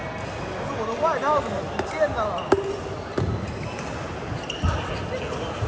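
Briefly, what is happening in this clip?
Badminton play in a large hall.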